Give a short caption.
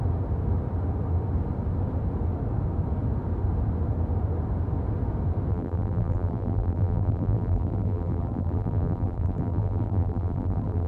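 A car driving on town roads: a steady low rumble of engine and tyre noise.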